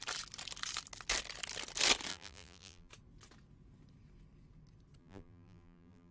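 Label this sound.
card pack wrapper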